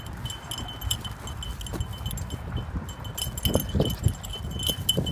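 A small metal bell jingling in quick, irregular shakes. Under it are low wind rumble and a few soft thumps.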